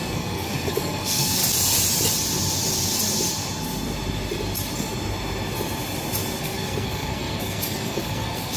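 Glue-laminated toilet paper and kitchen towel production line running: a steady mechanical clatter and hum. Loud hissing bursts rise over it, one from about a second in lasting about two seconds, and another starting near the end.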